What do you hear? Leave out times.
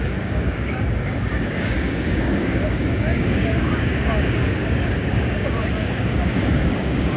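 Indistinct chatter of people walking and standing nearby, over a steady low rumble.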